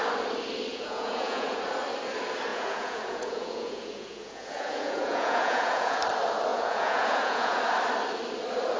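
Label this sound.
group recitation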